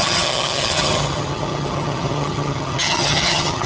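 Steady low machine hum with a hiss that dies away about a second in. Near the end comes a short burst of rubbing and rustling and a small click, handling noise from someone reaching for the camera.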